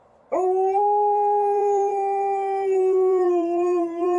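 An Alaskan Malamute gives one long, steady howl, beginning about half a second in and wavering slightly near the end. It is her answer to a siren outside.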